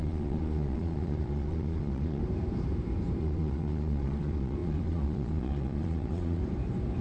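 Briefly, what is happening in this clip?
Cabin noise of a Boeing 767 taxiing: a steady low rumble from the jet engines at taxi power and the rolling undercarriage, with a steady hum running through it.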